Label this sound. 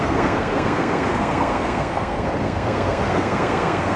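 waves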